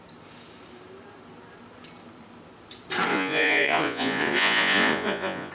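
Low background for about three seconds, then loud yelling from men, broken by sharp metallic clanks of a loaded barbell and its plates.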